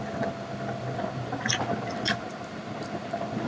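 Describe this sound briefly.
A person biting into and chewing food close to the microphone.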